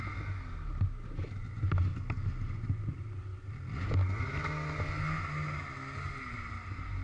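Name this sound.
snowmobile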